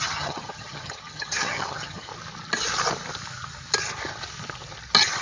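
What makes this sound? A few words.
spatula stirring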